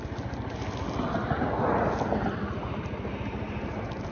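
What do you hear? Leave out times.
Yamaha SMAX scooter's single-cylinder engine idling at a stop.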